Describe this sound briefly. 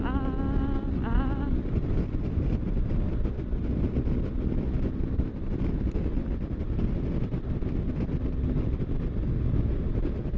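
BMW GS boxer-twin motorcycle running under way.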